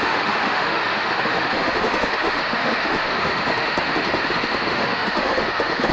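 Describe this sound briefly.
Biplane in flight: its engine running steadily under loud rushing slipstream, heard from a camera on the top wing.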